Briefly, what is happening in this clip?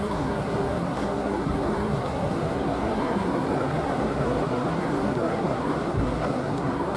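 Steady wind noise on the microphone outdoors: an even rushing with no distinct events.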